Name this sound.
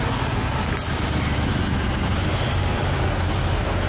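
background rumble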